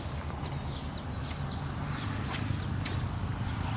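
A bird chirping over and over in short, quickly falling notes above a steady low rumble, with a few sharp clicks.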